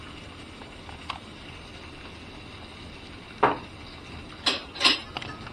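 A dog nosing a treat-dispensing ball toy to shake kibble out of it: one knock about three and a half seconds in, then a quick run of three or four clattering knocks a second later.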